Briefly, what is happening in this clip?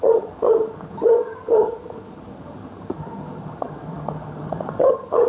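A dog barking in two runs.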